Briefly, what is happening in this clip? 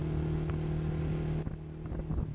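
Quad (ATV) engine running under way, its note holding steady with changes in speed.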